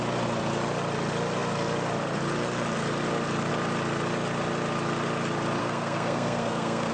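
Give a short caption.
Briggs & Stratton 35 Classic lawn mower engine running steadily at a constant speed, warmed up but still running a little bit rough.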